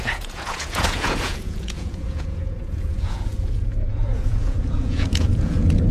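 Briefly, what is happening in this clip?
Footsteps on a forest floor with scattered snaps and crackles of twigs and leaves.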